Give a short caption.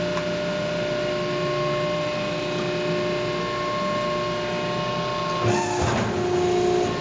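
Cincinnati 135-ton hydraulic press brake running: its hydraulic pump gives a steady hum, with several knocks and short whines that rise and fall as the ram is cycled.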